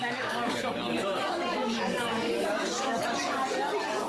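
Several people talking at once: overlapping conversational chatter.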